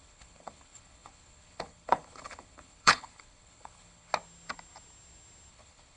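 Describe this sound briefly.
Plastic trim at the base of a Chrysler Grand Voyager's exterior mirror being pried and pressed to unclip it: scattered sharp clicks and taps.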